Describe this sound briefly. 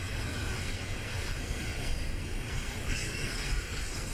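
Double-stack container train rolling through a curve: the wheels of the well cars squeal against the rail over a steady low rumble.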